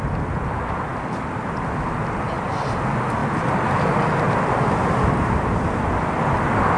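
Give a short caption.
Jet engines of a twin-engine airliner landing, heard at a distance across an airfield.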